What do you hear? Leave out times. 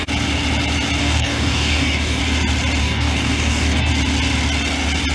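Mobile crane's engine running steadily while the crane holds its hook and lifting sling.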